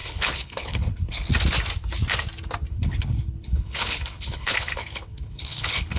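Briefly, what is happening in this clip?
Wooden floor loom being woven at working speed.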